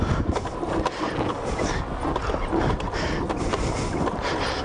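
Suzuki DRZ400S single-cylinder four-stroke engine running at low revs with uneven throttle on rough trail, mixed with scattered knocks.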